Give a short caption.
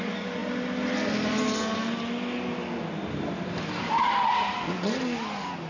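Several Turismo Carretera Bonaerense stock cars racing through a bend, their engines rising and falling in pitch as they come off and back on the throttle, with tyres squealing at times.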